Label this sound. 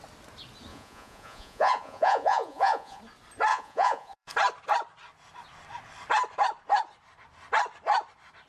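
dog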